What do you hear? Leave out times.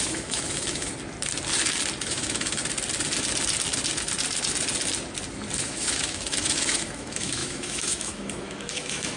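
Thin plastic bag crinkling and rustling as it is handled, in irregular bursts.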